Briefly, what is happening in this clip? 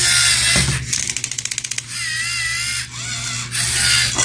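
LEGO Mindstorms EV3 robot arm's servo motors whirring in several short bursts as the arm turns and swings, with runs of rapid gear ticking in between.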